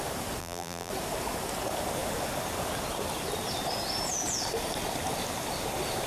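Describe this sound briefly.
Small creek running steadily, swollen with rainwater.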